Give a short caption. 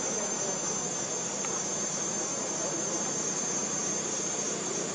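Steady high-pitched insect drone.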